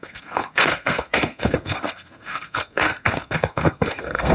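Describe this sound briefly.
Tarot cards being shuffled in the hands: a rapid, irregular run of card clicks.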